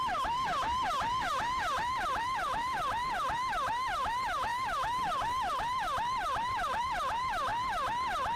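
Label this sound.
siren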